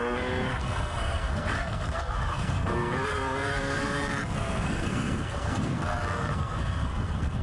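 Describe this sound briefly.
A 2015 KTM 125 SX's single-cylinder two-stroke engine, ridden hard: it revs up, drops back at each shift, and revs up again several times.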